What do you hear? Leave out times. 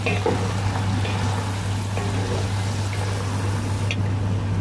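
Water poured into a cooking pot over whole chickens, and the pot of chicken boiling on a gas burner.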